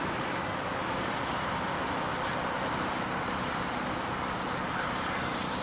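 Steady outdoor background noise, an even hiss and rumble, with a few faint high chirps about one and a half and three seconds in.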